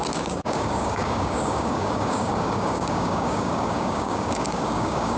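Outdoor woodland ambience: a few footsteps on a woodland footpath over a steady low hiss, with faint, high, short bird chirps now and then.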